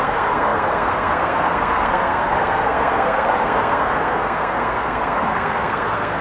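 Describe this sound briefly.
Busy city street traffic.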